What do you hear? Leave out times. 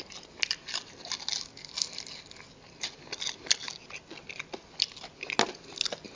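A person biting and chewing crispy fried chicken up close: irregular crisp crunches.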